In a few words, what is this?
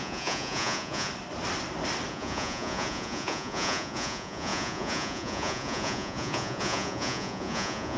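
subway train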